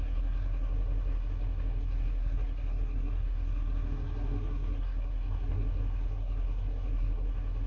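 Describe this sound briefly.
Forklift running while it carries a loaded pallet.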